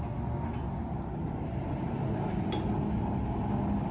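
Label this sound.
bike rack hardware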